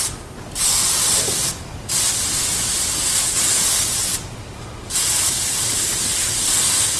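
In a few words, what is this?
airbrush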